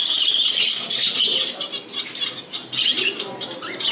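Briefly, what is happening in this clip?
Many small cage birds chirping and chattering together in a dense, continuous high twitter, zebra finches among them.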